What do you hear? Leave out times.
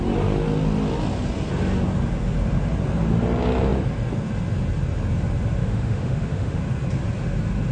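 Steady street traffic rumble.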